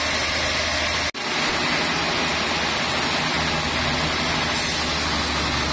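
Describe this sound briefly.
Large sawmill band saw running and cutting through a trembesi log as the carriage feeds it past the blade: a steady loud mix of low motor hum and sawing noise.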